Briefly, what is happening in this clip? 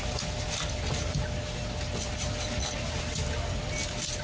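Scales being scraped off a black porgy (black sea bream) with a blade: quick, irregular crackling scratches, stroke after stroke, over a steady low hum.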